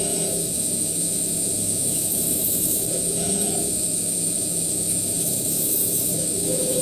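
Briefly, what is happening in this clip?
ProtoTRAK RMX CNC mill running a center-drilling cycle: a steady high spindle whine over a low hum.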